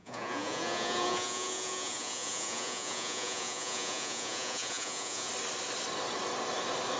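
Vacuum cleaner switched on, its motor rising to speed and running with a steady loud hiss as it sucks up the fine grit left by an abrasive track-cleaning pad, then switched off and winding down near the end.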